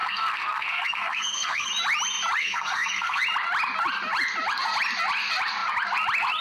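Guinea pigs wheeking: rapid, repeated rising whistles, about three a second, overlapping as if from several animals at once.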